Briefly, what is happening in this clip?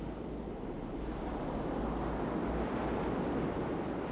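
Heavy storm surf breaking on the shore, with wind buffeting the microphone in a deep rumble.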